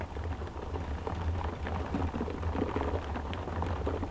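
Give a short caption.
Rain tapping on a window pane: many small irregular drip ticks, faint, over a low steady rumble.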